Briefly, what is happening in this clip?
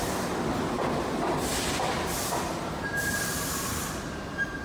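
Bombardier R62A subway train pulling into an underground station.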